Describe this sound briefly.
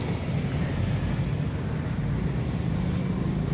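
Road traffic.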